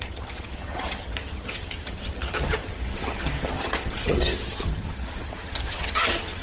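Books being handled and shifted on metal shelving: irregular knocks, scrapes and rustles, with a louder knock a little over four seconds in.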